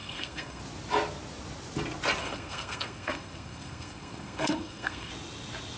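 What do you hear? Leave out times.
Scattered light clicks and knocks of kindling and cardboard being handled and pushed into a small metal wood stove's firebox.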